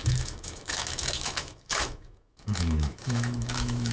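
Trading cards and foil pack wrappers being handled, a dense rustling and crinkling with one sharp louder crackle about two seconds in. A low steady hum comes in over the rustling in the second half.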